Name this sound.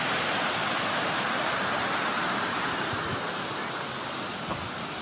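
running water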